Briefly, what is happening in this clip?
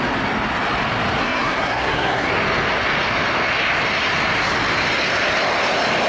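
Four turbofan engines of a Boeing C-17 Globemaster III running as the jet flies low overhead on landing.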